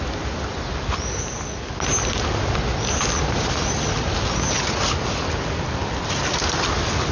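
Five faint, short, high-pitched squeaks from a small animal, each an arched note, about one a second, with a light tap just before the second and a brief rustle near the end.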